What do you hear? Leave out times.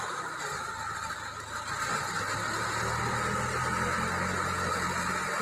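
JCB 3CX backhoe loader's diesel engine running steadily as the machine drives with a load of oil palm fruit bunches in its front bucket.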